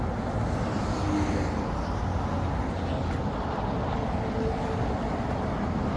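Steady, loud interstate traffic: cars and trucks passing close by at highway speed, with the roar of tyres and engines.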